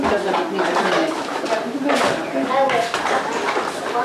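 Indistinct voices talking in a room, with no clear words.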